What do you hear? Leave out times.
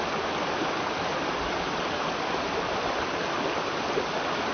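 Running water of a stream, flowing in a steady, even rush that does not change.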